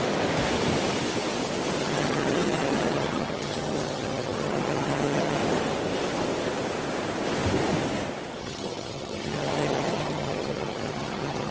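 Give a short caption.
Seaside wind and water.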